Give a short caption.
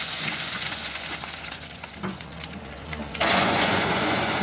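LiuGong crawler excavator's diesel engine running steadily while its bucket dumps river gravel and stones onto a steel mesh screen, a long rattling rush of stones. Further loads pour and scrape in shorter bursts later on.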